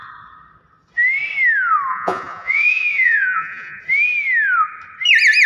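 Common hill myna whistling: three loud whistles about a second and a half apart, each rising and then sliding down, with a sharp click between the first two, then a quick run of three short whistles near the end.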